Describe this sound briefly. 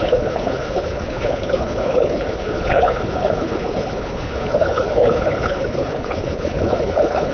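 Muffled underwater water noise heard through a GoPro's waterproof housing: a steady low hiss and churn, with a few sharp clicks scattered through.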